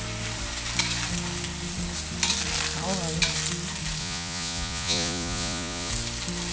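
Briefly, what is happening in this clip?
Sliced chayote stir-frying in oil in a stainless steel wok: a steady sizzle, with the metal spatula scraping and clicking against the pan.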